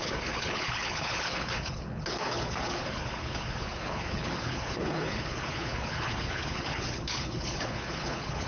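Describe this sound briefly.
Commercial pre-rinse sprayer blasting water over a pile of stainless steel cutlery on a steel counter, with the metal clattering. The spray cuts off briefly a few times. A steady low hum runs underneath.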